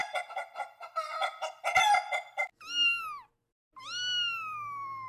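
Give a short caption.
Chicken clucking and rooster crowing, digitally altered: first a quick run of short, sped-up, high clucks and crows.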